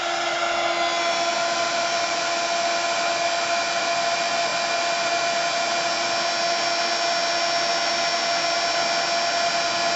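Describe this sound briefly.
Craft heat-embossing gun running steadily, a fan blowing with a steady motor whine, melting embossing powder.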